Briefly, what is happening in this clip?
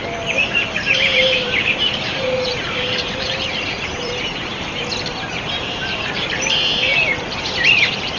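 Many birds chirping and singing together, a dense overlapping chorus of quick high calls, with a low short note repeated underneath and a few faint knocks.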